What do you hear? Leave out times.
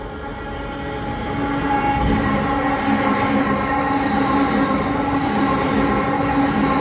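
A Greater Anglia electric multiple-unit train approaching and running past along the platform.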